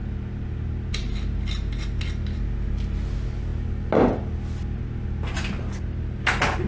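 Ice cubes clinking into glass whiskey tumblers: a run of light clinks about a second in, one loud knock on the counter about four seconds in, and two more sharp clinks near the end, over a low steady hum.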